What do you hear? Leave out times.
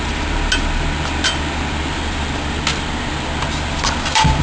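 Scattered sharp metallic clicks and clinks of screws being worked out of a PC's steel hard-drive cage.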